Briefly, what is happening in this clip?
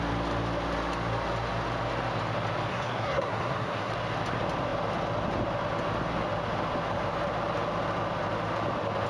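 Golf cart driving along a road, heard from inside the cart: a steady motor drone with road and wind noise.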